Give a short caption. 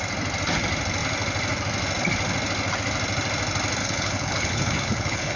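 Fire engine idling: a steady, pulsing low engine rumble with outdoor hiss.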